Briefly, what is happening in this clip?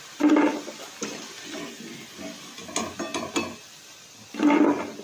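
A metal ladle scrapes and clanks against a metal kadhai while fried lentil fritters are scooped out of the hot oil. There are about five loud ringing clanks, with softer scraping and rattling between them.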